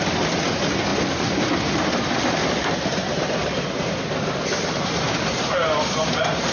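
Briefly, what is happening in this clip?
Racer 75 wooden roller coaster train rolling along the track toward the station: a steady rumble of wheels on the rails.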